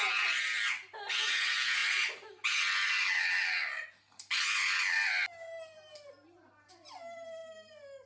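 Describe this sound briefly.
A dog whining and howling in repeated drawn-out cries that fall in pitch.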